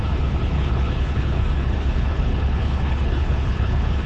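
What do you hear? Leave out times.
Helicopter in flight heard from inside the cabin: a loud, steady, fast-pulsing low rumble with a thin steady whine on top.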